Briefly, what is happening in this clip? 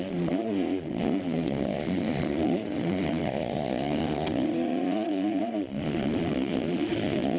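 Motocross bike engine revving hard and shutting off again and again.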